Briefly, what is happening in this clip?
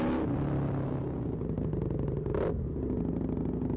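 Husqvarna Nuda 900 parallel-twin motorcycle engine ridden hard in traffic, heard from the rider's position. The revs climb and fall again and again as it accelerates through the gears, with brief sharp breaks at the shifts.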